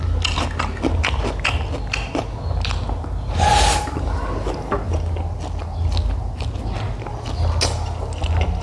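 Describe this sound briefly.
Close-miked eating of noodles: chewing with many small wet mouth clicks and a few louder noisy smacks, over a steady low hum.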